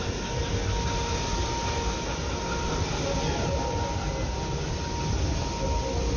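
Funhouse attraction machinery running: a steady mechanical rumble and hiss with a faint high whine.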